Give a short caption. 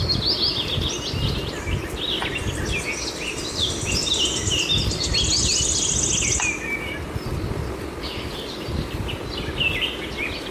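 Birds chirping and singing in repeated bursts of quick calls.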